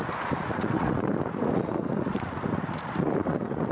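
Wind and handling noise on a handheld camera's microphone outdoors, an irregular low rumbling in uneven pulses.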